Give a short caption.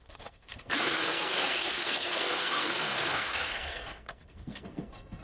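Handheld angle grinder grinding the edge of a green marble countertop slab, run in three long passes with short pauses between them. Each pass starts abruptly with a steady high whine over the grinding noise and ends with the motor winding down in falling pitch.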